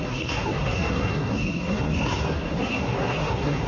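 A large four-point contact ball slewing bearing turning, its outer ring rotating with a steady rumble and a short high squeak that recurs about twice a second.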